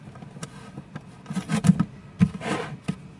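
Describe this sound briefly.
Hand and hex-key handling noise inside the enclosed plastic body of a Tiko 3D delta printer: irregular clicks, knocks and scraping against plastic and metal parts.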